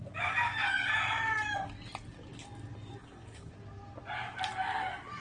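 A rooster crowing twice: one long crow starting about half a second in, and another near the end.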